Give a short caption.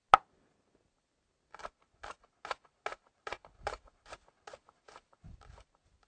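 Santoku knife slicing garlic cloves on a wooden cutting board.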